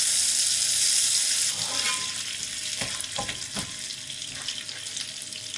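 Butter sizzling as it melts into hot caramelized sugar in a non-stick frying pan. It is stirred with a slotted plastic spatula, with a few light knocks and scrapes on the pan around the middle, and the sizzle gradually dies down.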